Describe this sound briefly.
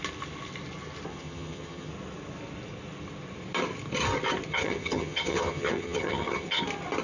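Sliced onions and curry leaves frying in oil in a metal pressure cooker, with a steady sizzle, while a metal spoon stirs and scrapes against the pot.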